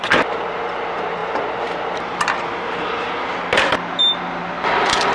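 Gas station fuel pump at the end of a fill-up: a steady mechanical hum with several sharp clicks and clunks of the nozzle and pump hardware, and a short high beep a little before the end.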